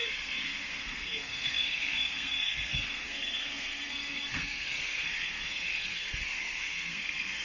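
Cordless stick vacuum cleaner running steadily, a hiss with a high motor whine, as its floor head is pushed over carpet. A few dull knocks come through, about two and a half seconds in, near the middle and again a couple of seconds later.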